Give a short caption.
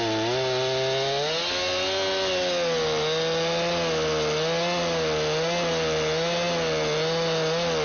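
Stihl MS 271 Farm Boss two-stroke chainsaw running at high revs, cutting through a felled tree trunk. Its engine pitch sags and recovers now and then under load.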